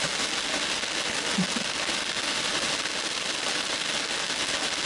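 Ahi tuna steaks searing in a hot frying pan, a steady sizzle.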